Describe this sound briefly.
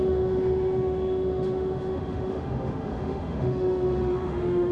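Inside a moving automated airport people-mover train: a steady motor whine over a rolling rumble.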